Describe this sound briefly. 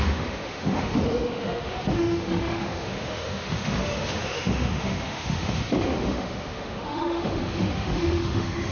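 Electric 2WD RC buggies racing on an indoor carpet track, with motor whine and tyre noise under voices from the hall. Scattered short clicks and knocks run through it.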